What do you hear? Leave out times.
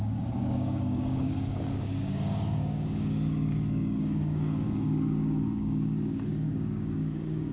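383 stroker V8 engine running.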